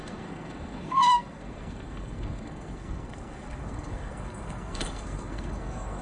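Steady wind and tyre rumble from a bicycle rolling along at riding speed. One short, sharp pitched call cuts through about half a second in.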